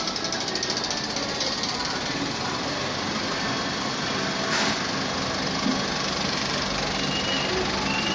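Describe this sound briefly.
Cinema film projector starting up.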